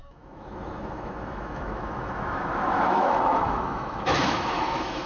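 Road and traffic noise on a dashcam swelling over a few seconds and fading, then a single sharp bang of a car collision about four seconds in.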